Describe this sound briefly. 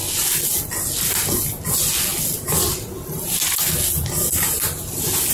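A hand kneading and squeezing a soft kabab mix of boiled potato, peas, beef mince and noodles in a steel bowl: faint, irregular squishing.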